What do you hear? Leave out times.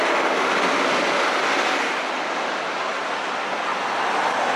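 City street traffic: vehicles passing.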